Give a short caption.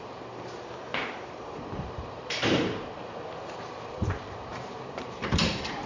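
A few separate knocks and bumps, like a door or cupboard being handled, over a steady low room hum.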